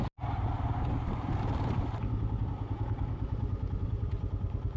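Royal Enfield Himalayan's single-cylinder engine running while riding, with a steady pulsing thump. The sound drops out briefly just after the start. From about two seconds in, the rushing noise fades and the engine runs slower, with a more even, pronounced beat.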